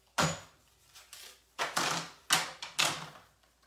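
Sizzix Big Shot die-cutting machine being hand-cranked, its platform carrying a 3D embossing folder through the rollers: four noisy, grinding strokes of the crank, each under half a second.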